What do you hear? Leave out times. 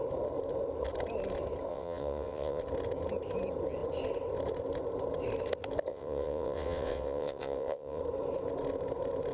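Steady, muffled wind and road noise from a bicycle rolling along, picked up by a handlebar-mounted GoPro camera.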